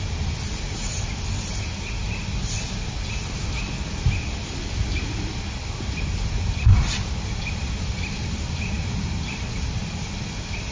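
Wind rumbling steadily on the microphone over an open frozen lake, with one louder low bump about six and a half seconds in. A faint high ticking repeats about twice a second underneath.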